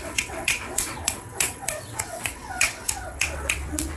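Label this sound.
clicking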